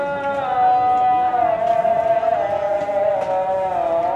Dalyan Belediyesi, Dalyan/Ortaca/Muğla Province, Turkey - Call to Prayer heard from the market
Call to Prayer heard from the market.
(Recorded w/ AT BP4025 on SD 633)